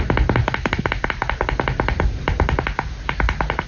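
Rapid, faint clicking of an iPhone 15 Pro's side (power) button pressed over and over through the built-in button cover of a Casetify Impact case, several crisp clicks a second. The clicks sound tactile.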